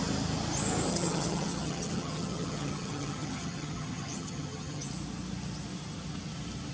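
Steady outdoor background noise: a low rumble with a hiss over it, like distant road traffic, with a few faint high chirps.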